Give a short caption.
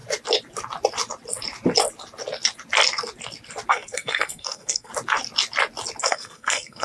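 Close-miked chewing of curry and rice eaten by hand: wet mouth and lip smacks mixed with quick crisp clicks. There are a couple of brief pauses between mouthfuls.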